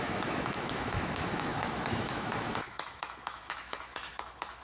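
Steady, even ticking, about four sharp clicks a second, over a hiss that cuts off about three seconds in.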